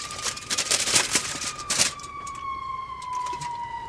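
A distant siren holding one long tone that slowly falls in pitch. Several sharp clicks and crinkles sound over it in the first two seconds.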